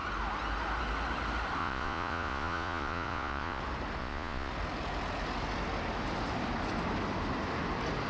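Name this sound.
siren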